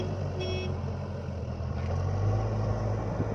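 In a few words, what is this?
backhoe loader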